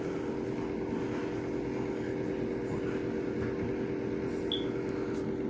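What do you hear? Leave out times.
A steady mechanical hum at an even pitch.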